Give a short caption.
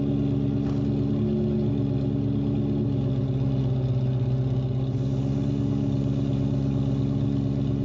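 Ferrari 348's mid-mounted 3.4-litre V8 idling steadily with the car parked, its pitch shifting slightly a couple of times.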